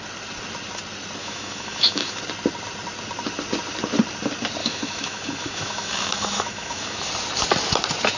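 Light scattered pattering and scuffling of kittens playing on a carpet, with a few sharper clicks in the second half.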